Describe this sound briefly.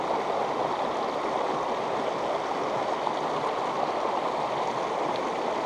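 Shallow river water rushing over a small rocky cascade, a steady loud rush.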